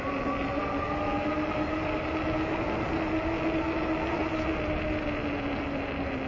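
Ecotric 20-inch 48-volt fat-tire e-bike under way: the hub motor's whine rises slowly in pitch, then falls over the last second or so as the bike slows. Underneath is a steady rush of wind and tire noise.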